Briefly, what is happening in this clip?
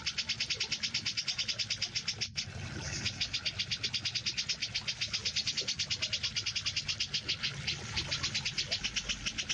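Grey-cheeked bulbul (cucak jenggot) chattering in fast, rapid-fire trills almost without pause, with two brief breaks. Beneath it runs a steady water sound. The track is a bird-training recording meant to be played to caged songbirds.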